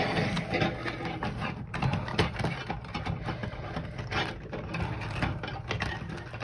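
Paper planner pages being wound onto a metal spiral coil binding: the punched holes slide and catch on the wire, giving a continuous rustle of paper with many small, irregular clicks.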